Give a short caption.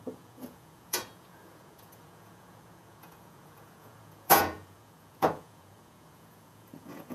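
Sheet-metal top cover of a Marantz PM-17 amplifier being handled and set onto the chassis: a series of sharp knocks and clanks.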